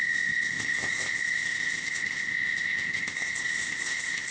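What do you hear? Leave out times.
A steady, unbroken high-pitched tone with patches of crackling hiss above it that come and go, insect-like in character.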